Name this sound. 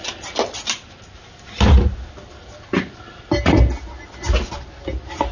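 spray bottle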